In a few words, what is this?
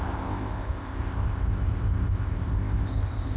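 locomotive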